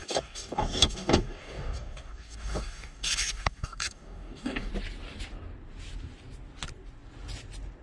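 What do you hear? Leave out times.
Scattered knocks and clatter of tools being handled.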